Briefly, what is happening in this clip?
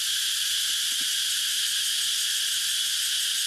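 A dense, steady chorus of insects buzzing and shrilling at a high pitch.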